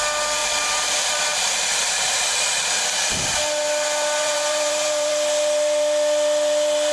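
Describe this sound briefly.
CNC router spindle running with its bit cutting a carved pattern into a wooden panel: a steady whine with several held tones over the hiss of the cut.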